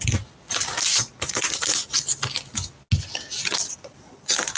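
A string of short, irregular clicks and light rustles, coming in quick clusters with brief gaps: small objects being handled.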